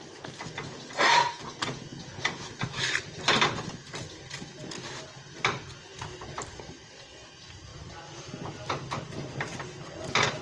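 Several sharp knocks and clatters, the loudest about a second in, from a tawa and roti being handled by hand on a gas stove while the roti is turned to finish cooking, over a low steady hum.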